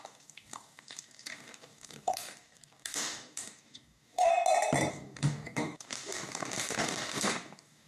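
Ice cubes clinking against a glass, then coffee poured over the ice for a couple of seconds, splashing and rattling the cubes.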